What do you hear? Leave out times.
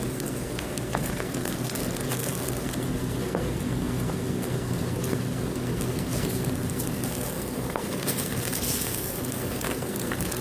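Burger buns toasting cut-side down on a hot flat-top griddle: a steady light sizzle and crackle over a low hum, with a few sharp clicks as the buns are handled.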